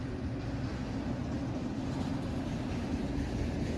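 Autorack freight cars of a CSX train rolling past on the rails: a steady rumble of steel wheels on track, with a steady low hum under it.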